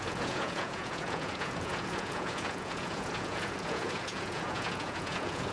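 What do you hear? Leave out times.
Soil screening plant at work.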